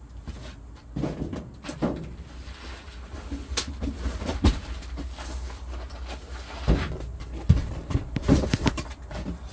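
Scattered knocks and scuffs of cardboard boxes being pulled out and shifted about, over a low steady hum.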